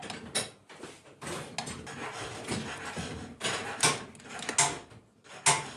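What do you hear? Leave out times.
Metal parts of a hand-crank sewing machine being handled and fitted: irregular clicks, knocks and scraping of steel parts and hand tools against the machine and the workbench.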